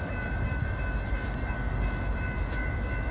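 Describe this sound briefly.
Low rumble of an approaching Norfolk Southern freight train led by EMD SD60E diesel locomotives, still out of sight around the curve and slowly growing louder.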